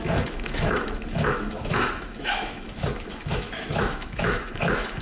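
A block of cheese rubbed over a red-handled handheld grater in regular rasping strokes, about two a second.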